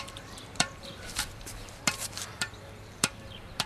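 A squash ball bounced repeatedly off the strings of a squash racket, a sharp tap roughly every 0.6 seconds, about seven in all.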